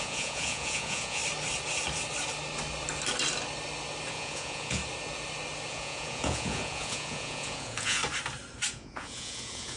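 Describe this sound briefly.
Hot air rework station blowing a steady rush of air with a low hum.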